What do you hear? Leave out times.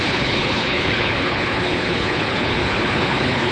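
Boeing 747-8F's four GEnx turbofans running at taxi power: a steady jet rumble and hiss with a faint high whine.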